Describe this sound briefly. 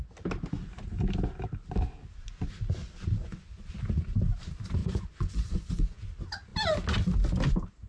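Four-week-old Irish Setter puppies play-fighting: steady scuffling and bumping on the bedding, with small puppy growls and a few high, wavering yelping whines.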